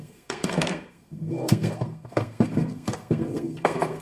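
Irregular knocks, scrapes and clattering as the back panel and sheet-metal casing of a blower room heater are pulled apart and handled.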